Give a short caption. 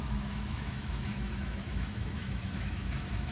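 Diesel engines of passing CSX freight locomotives, a steady low rumble heard from inside a car at the crossing.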